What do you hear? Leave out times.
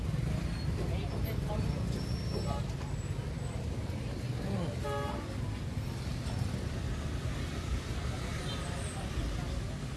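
Busy street-market ambience: a steady low rumble of traffic and motorbikes with scattered voices of vendors and shoppers.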